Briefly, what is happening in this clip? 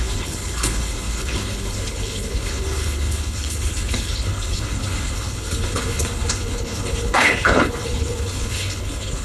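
Steady low rumble and hiss of a lit gas stove burner, with faint trickling of vinegar poured from a glass bottle into a ceramic bowl.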